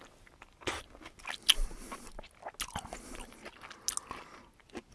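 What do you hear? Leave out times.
A bear chewing and crunching food: irregular sharp crunches and bites throughout, with a couple of low thumps in between.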